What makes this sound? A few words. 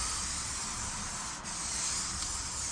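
spray paint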